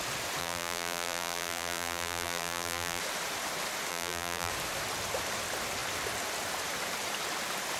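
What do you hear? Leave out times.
Stream water flowing steadily, an even rushing noise with no break.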